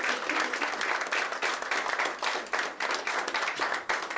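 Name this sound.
applause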